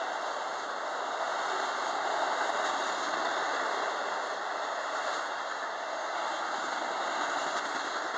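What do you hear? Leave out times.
Enclosed autorack freight cars rolling past, with a steady, even noise of steel wheels running on the rails.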